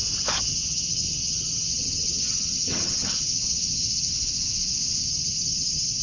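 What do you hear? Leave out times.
Outdoor ambience: a steady high-pitched insect drone.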